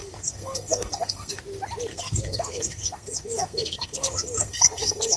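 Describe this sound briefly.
Several francolins pecking at food on a wooden tree stump: a faint, busy patter of light beak taps and scratches.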